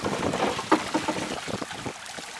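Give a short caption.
A mass of fish splashing and thrashing at the water's surface in a pound net as it is hauled in, with the wet net being handled.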